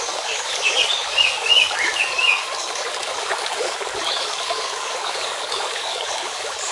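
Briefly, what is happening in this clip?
Shallow forest stream babbling steadily over stones.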